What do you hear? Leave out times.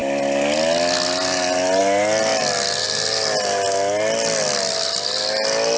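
Petrol string trimmer engine running at high speed while cutting grass, its pitch wavering up and down as it loads and unloads.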